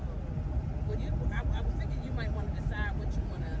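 Steady low road and engine rumble inside a moving car's cabin, under quieter talking.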